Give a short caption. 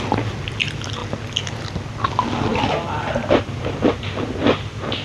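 Close-miked crunching and chewing of crisp Chinese New Year cookies: irregular crackly bites and chews.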